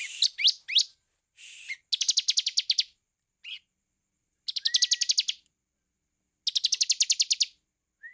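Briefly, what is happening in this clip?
Bar-winged prinia (ciblek) singing.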